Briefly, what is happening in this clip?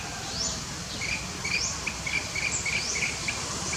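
Outdoor natural ambience.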